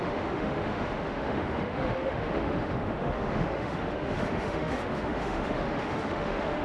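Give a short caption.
Steady rushing airflow and a faint wavering hum, heard through a keychain camera riding on an RC model of a Schleicher ASW 15 sailplane in flight.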